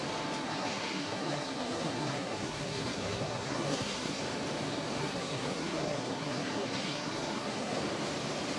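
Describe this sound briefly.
Steady running noise of an automated bottle-palletizing line, with conveyors, drive motors and robot all running, a steady hum in several tones under a constant hiss. Now and then a short hiss rises over it.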